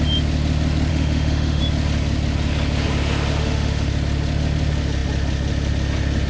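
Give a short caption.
Nissan Patrol GQ's engine running steadily at low revs while the four-wheel drive crawls slowly down a steep, muddy gully.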